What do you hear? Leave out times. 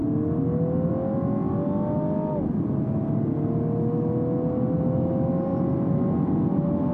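2018 Mini Clubman John Cooper Works' turbocharged four-cylinder engine, heard from inside the cabin, accelerating through the gears of its eight-speed automatic. The engine note climbs steadily and drops sharply at each upshift.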